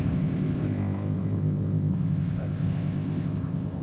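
A car engine running steadily at low revs, a deep even engine note with no revving.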